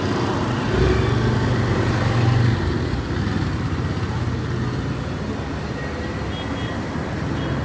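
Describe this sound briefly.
Busy street traffic: motorcycle and car engines passing.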